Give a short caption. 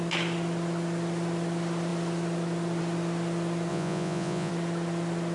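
Steady electrical hum made of a low tone and a higher tone.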